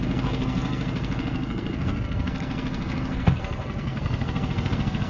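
Mercury outboard motor idling steadily with an even pulse, with one brief knock a little past halfway.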